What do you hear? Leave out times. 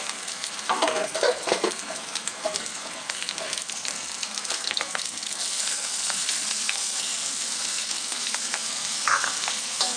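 Eggs sizzling steadily in hot oil in a steel wok.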